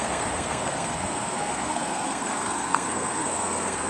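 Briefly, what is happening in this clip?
Steady outdoor ambience: a constant high-pitched insect trill over an even background hiss.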